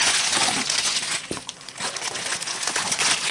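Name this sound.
plastic wrap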